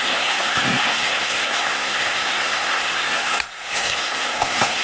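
A fried fish sizzles and bubbles in a pan of simmering fish-sauce and sugar sauce, while a metal spoon bastes the sauce over it with light clicks against the pan. The sizzle drops away briefly about three and a half seconds in.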